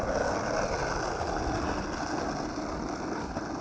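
Steady grainy rumble of wheels rolling over pavement while the camera travels along with them.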